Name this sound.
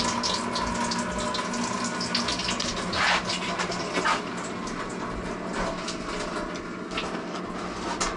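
water tap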